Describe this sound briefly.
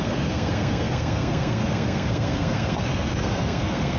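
Steady rushing of water flowing out of a drainage culvert into the ditch, an even noise without changes.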